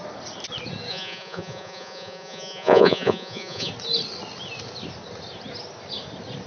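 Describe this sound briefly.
Potatoes being pulled up and shaken free of soil by hand, with rustling and about five sharp knocks spread out. Small birds chirp in the background.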